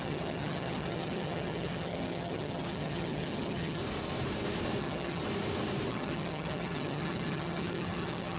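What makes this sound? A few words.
train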